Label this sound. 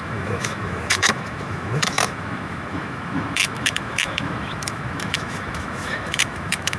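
duct tape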